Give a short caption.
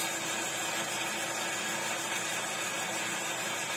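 Metal lathe running steadily: a constant machine hum with one clear, unchanging tone.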